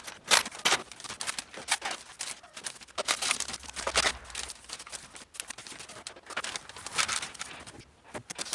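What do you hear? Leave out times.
Loose screws poured and handled into blue plastic storage bins, a busy run of clinking and rattling of metal on plastic, mixed with the rustle of brown paper bags.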